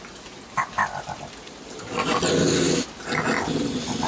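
Raccoons growling at each other while feeding: one growl a little over one and a half seconds in lasting about a second, then a shorter one just after, with a few clicks and knocks about half a second in.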